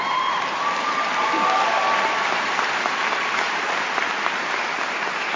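Large audience applauding, with a few voices calling out over the clapping in the first two seconds. The applause swells to its peak about two seconds in, then slowly thins.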